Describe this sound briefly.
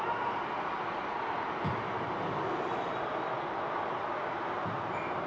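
Pitch-side sound of a football match in a near-empty stadium.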